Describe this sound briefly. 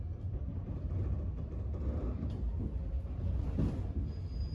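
Running noise heard from inside a moving R68 subway car: a steady low rumble of wheels on track that grows slightly louder.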